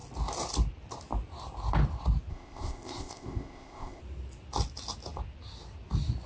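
Two graphite pencils held in fists scratching and dragging across a large sheet of paper, in irregular short strokes, with the paper crinkling. One sharp tap about one and a half seconds in is the loudest sound.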